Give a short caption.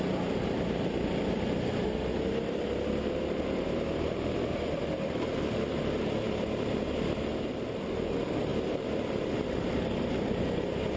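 Go-kart engine running under throttle, heard onboard, its pitch rising and falling as the kart drives through the corners, with two brief dips in loudness.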